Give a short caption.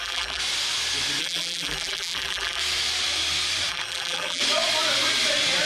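Milwaukee handheld paddle mixer running steadily at speed, a loud even motor whine and hiss as it stirs traffic-coating material in a pail.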